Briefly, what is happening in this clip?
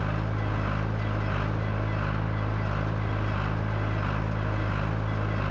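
John Deere 820 tractor engine running.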